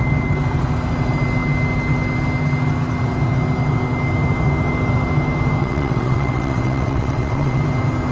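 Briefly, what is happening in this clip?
Helicopter heard from inside the cabin, running steadily: a constant low rumble with a steady whine over it.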